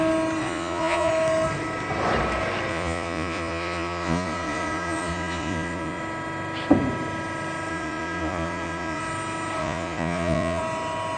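ACCURL CNC press brake running, its servo-hydraulic drive giving a steady hum of several tones. A higher tone comes in at the start and again about nine and a half seconds in, and there is one sharp click about six and a half seconds in.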